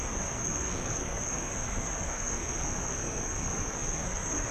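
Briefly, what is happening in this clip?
Night insect chorus: a faint, steady, high-pitched trilling of crickets over the trail camera's low background hiss.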